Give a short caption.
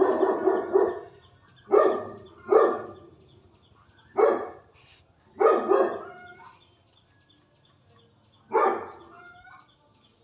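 A dog barking repeatedly in separate bursts.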